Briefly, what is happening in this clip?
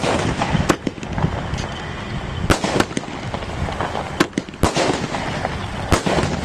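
500-shot aerial firework cake firing in sequence.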